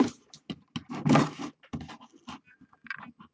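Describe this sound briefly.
A blade slicing open the seals of a cardboard box, with scraping, tearing, taps and knocks as the box is turned and handled.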